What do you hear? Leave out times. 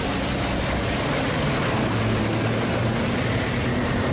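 Steady engine and road noise with wind rush, heard riding close behind a coach bus.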